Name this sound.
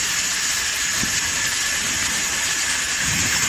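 workshop ambience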